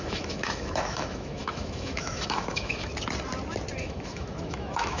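Pickleball paddles hitting the hard plastic ball during a rally: a string of sharp, irregularly spaced pocks, the loudest about five seconds in. Faint voices in the background.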